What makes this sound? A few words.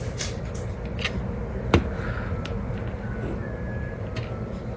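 craft handling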